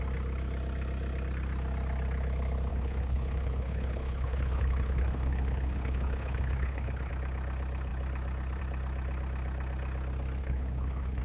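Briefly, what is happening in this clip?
Toyota 2C-T 2.0-litre four-cylinder turbo-diesel idling steadily with a diesel clatter.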